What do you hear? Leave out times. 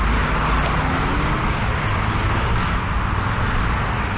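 Road traffic.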